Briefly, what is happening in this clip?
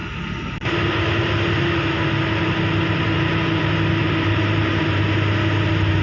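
Diesel dump truck engines running steadily with a constant hum.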